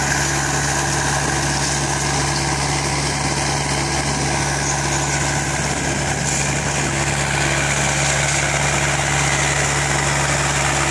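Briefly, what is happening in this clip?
Powerscreen Chieftain 2100 tracked screening plant running, its Deutz diesel engine holding a steady speed with an unbroken mechanical hum.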